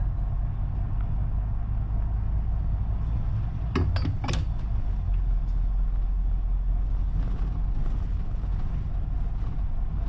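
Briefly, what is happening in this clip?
London bus heard from on board while driving along: a steady low engine and road rumble.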